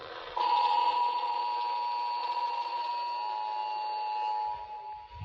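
Emergency Alert System two-tone attention signal, the 853 Hz and 960 Hz tones sounding together as one steady, shrill tone. It starts abruptly about half a second in, after a short click, and becomes much quieter about four and a half seconds in.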